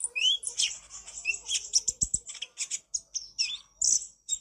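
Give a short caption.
Male van Hasselt's sunbird (kolibri ninja) singing: a rapid, incessant chatter of very high, thin twittering notes mixed with quick downward-sweeping chips and sharp ticks.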